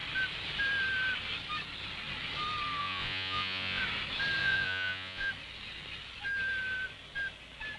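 A high, pure-toned pipe playing a simple tune of short held notes, each sagging slightly in pitch, with quick little notes between them, over a steady hiss.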